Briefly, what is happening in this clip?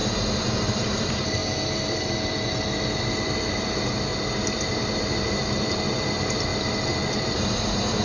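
Steady kitchen background of running water with a faint constant hum.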